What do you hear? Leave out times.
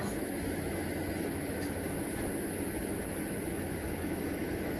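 Heavy diesel engine running steadily as a loaded multi-axle dump truck drives away over a dirt site.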